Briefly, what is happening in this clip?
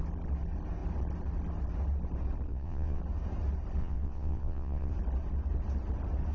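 Steady, loud low rumble of road and wind noise inside a vehicle driving at highway speed in strong wind, with a faint steady engine hum underneath.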